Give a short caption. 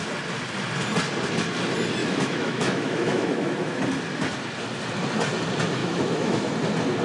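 A train rolling past, its wheels rumbling steadily on the rails, with faint irregular clicks from the rail joints.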